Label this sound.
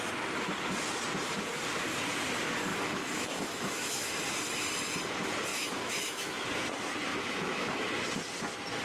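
electric train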